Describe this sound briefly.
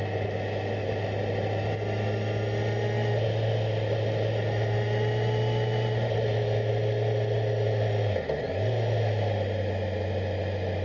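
Onboard sound of a Kawasaki Z1000SX's inline-four engine under way at steady revs.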